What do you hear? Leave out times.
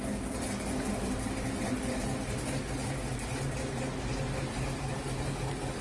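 Classic American cars' engines running at low speed as they drive slowly past one after another, a steady low rumble that shifts a little as each car comes by, over a steady hiss.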